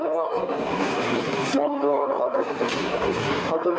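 A man speaking into a podium microphone over a PA, his voice coming in short phrases with stretches of breathy hiss between them.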